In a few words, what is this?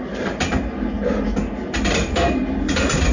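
dip bars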